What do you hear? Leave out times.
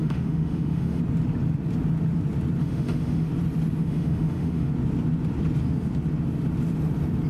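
Cabin noise inside an Airbus A350-900 taxiing: a steady low rumble from its Rolls-Royce Trent XWB engines at taxi power and the rolling airframe.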